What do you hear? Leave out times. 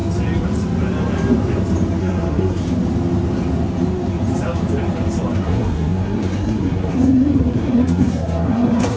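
Volvo B6 LE bus's six-cylinder diesel engine heard from inside the passenger saloon as it drives.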